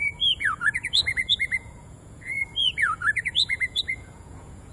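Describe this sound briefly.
White-rumped shama singing in short bouts of quick, varied whistled phrases.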